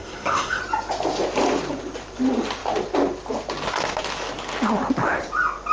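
Five-week-old Cairn terrier puppies whining and growling in short bursts as they tussle over a sheet of paper, with paper rustling and one loud sharp crackle about three and a half seconds in.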